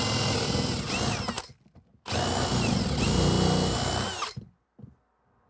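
Cordless drill boring a hole through a wooden wall stud, running in two stretches: the first stops about one and a half seconds in, the second starts about half a second later and stops near four and a half seconds in, its motor whine dropping in pitch as it winds down each time.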